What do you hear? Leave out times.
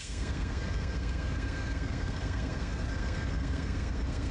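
Amtrak GE P42DC diesel-electric locomotive standing with its engine idling: a steady low drone with a constant high whine over it.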